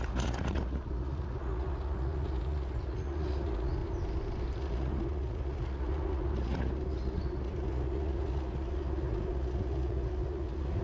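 Steady wind rumble and road noise on the microphone of a bicycle-mounted camera while riding, with a steady hum underneath; it cuts off suddenly near the end.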